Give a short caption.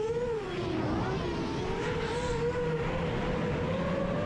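Catalyst Machineworks Cannonball X-class racing drone's motors and propellers whining, heard from the drone's onboard camera, the pitch rising and falling as the throttle changes.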